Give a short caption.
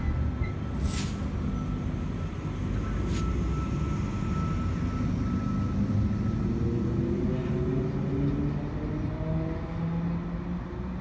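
Double-deck intercity electric train (NSW V set).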